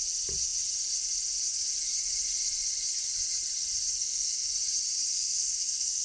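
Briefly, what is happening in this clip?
Large brown cicada (Graptopsaltria nigrofuscata) singing: a loud, continuous, high-pitched sizzling drone with no breaks.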